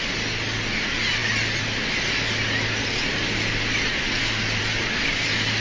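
A distant flock of shorebirds and gulls calling, heard as a steady, faint chatter, over a low steady hum.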